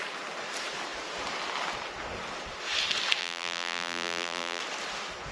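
Steady wind blowing on the microphone, a soft even hiss that swells briefly about two and a half seconds in.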